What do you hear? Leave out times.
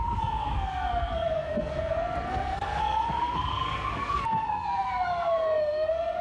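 Emergency vehicle siren in a slow wail.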